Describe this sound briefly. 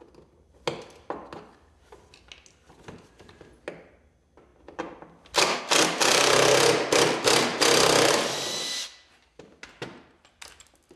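Power drill with a Torx bit backing a screw out of a snowmobile's plastic side panel.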